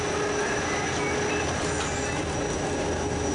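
Corcovado rack railway car running on its track, heard from inside the car: the electric train's drive and running gear make a steady running noise with a held mid-pitched hum and a faint high whine.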